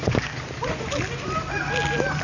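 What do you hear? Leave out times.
Scattered short calls of distant voices outdoors, broken by three sharp knocks.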